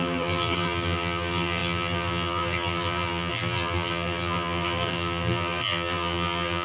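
Hands kneading and pressing soft, oiled parotta dough: faint wet squishing with small clicks, and two sharper clicks about two seconds apart in the second half, over a steady low hum.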